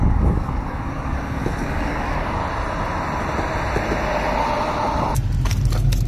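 Road traffic passing on the bridge: a steady rush of tyre and engine noise, loudest at the start. About five seconds in it gives way abruptly to a low steady hum with rapid clicks and rustles close to the microphone.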